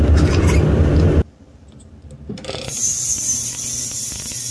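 Ultrasonic cleaning tank running: a faint, steady high-pitched hiss with a thin high tone, starting about three seconds in after a short near-silent gap. Before the gap, a low hum with a few light clicks cuts off abruptly.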